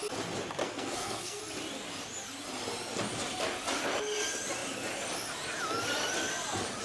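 Electric 1/10-scale short-course RC trucks racing on an indoor carpet track: the motors whine up and down in pitch as the trucks accelerate and brake, over a haze of tyre and drivetrain noise with the odd knock. A few short beeps sound on one tone in the second half.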